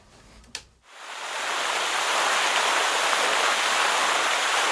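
A steady, even rushing hiss, like rain or running water, that fades in about a second in and holds. Before it there is near silence with one faint click.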